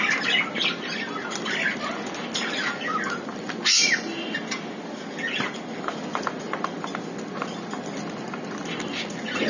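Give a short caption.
Cockatiels bathing in a shallow tub of water: splashing and wing-flapping with short squawks.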